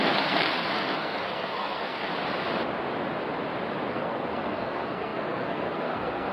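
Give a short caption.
Rushing water of a natural rock water slide.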